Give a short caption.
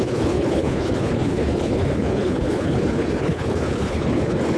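Freight train of tank wagons rolling past, a steady unbroken rumble of steel wheels on the rails.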